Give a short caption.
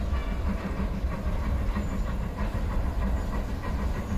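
Metre-gauge steam locomotive U 29.101 Krutwig approaching some way off, its exhaust beats and steam hiss faint over a steady low rumble.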